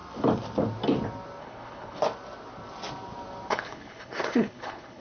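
Scattered hard knocks and thunks, about half a dozen, as a vintage Seagull outboard motor is handled against a plastic wheelie bin, with a rustling noise near the end; the motor is not running.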